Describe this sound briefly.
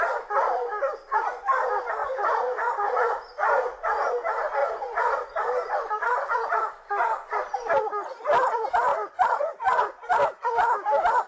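A pack of hounds tree-barking at a black bear they have treed.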